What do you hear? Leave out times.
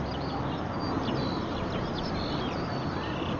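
Outdoor ambience.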